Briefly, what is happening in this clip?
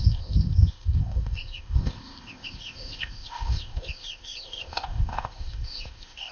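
Free-range chickens clucking, over a dense run of short, high chirps throughout.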